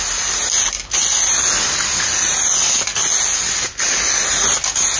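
Aerosol spray can of two-component polyurethane car paint spraying a steady hiss onto a car roof. It sprays in several spells broken by brief pauses as the nozzle is released and pressed again.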